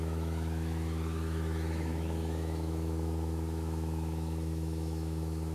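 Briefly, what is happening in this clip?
RC foam plane's electric motor and propeller whining as it flies, the pitch sliding up and down as it passes early on. Under it runs a steady, unchanging low hum that is the loudest sound throughout.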